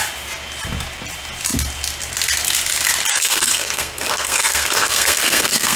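Foil trading-card pack wrappers crinkling and being torn as sports card packs are opened, in irregular rustles that grow busier after about two seconds.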